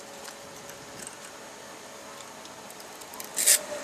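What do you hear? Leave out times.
Sharp metallic clicks and clanks of a floor jack and steel jack stands being worked as a car is let down off the stands: a scattering of knocks.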